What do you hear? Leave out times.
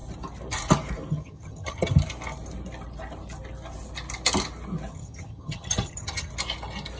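Large dog eating dry kibble from a plastic slow-feeder bowl: irregular crunching and chomping, with clicks and knocks of teeth and kibble against the bowl.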